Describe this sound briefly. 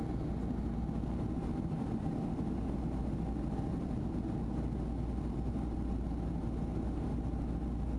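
Boeing 747 in flight heard from the passenger cabin: the steady low rush and hum of the jet engines and airflow.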